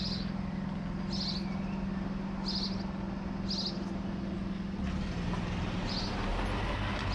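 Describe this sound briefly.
Deutz-Fahr 5115 DF TTV tractor's 3.8-litre four-cylinder diesel idling steadily, with a small bird chirping again and again.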